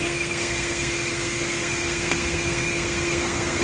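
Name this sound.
machine hum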